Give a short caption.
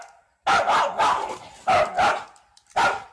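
A dog barking over and over in quick runs of short, sharp barks at a rooster squaring up to it.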